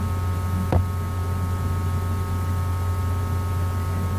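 Steady low electrical hum with several faint steady whine tones above it, and a single sharp click about a second in.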